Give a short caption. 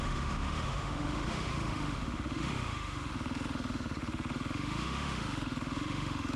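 Honda CRF250 dirt bike's four-stroke single-cylinder engine being ridden, its pitch rising and falling steadily with the throttle.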